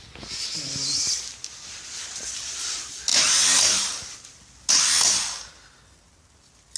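Classic Mini A-series engine's starter motor whirring in two short bursts, a second and a half apart, each cutting off within a second without the engine catching. A jump-lead connection is not making proper contact.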